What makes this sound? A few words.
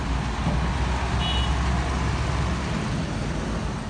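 bus engine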